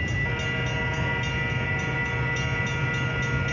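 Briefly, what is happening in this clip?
Metra commuter train approaching a grade crossing, its horn blowing the crossing signal of long, long, short, long blasts while the crossing bell rings steadily.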